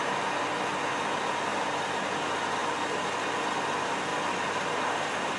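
Metal lathe running steadily, its spindle turning a cast iron plate in a four-jaw chuck while a threading bar cuts an internal 1-inch BSP thread (11 TPI), with a steady whine over the machine's hum.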